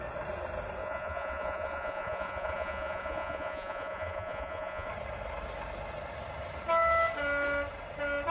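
Model railcar's Zimo sound decoder playing a railbus sound file through its small on-board speaker: the diesel railbus engine running steadily as the model drives away, growing slightly fainter. Near the end the horn sounds several short two-tone blasts, high and low notes.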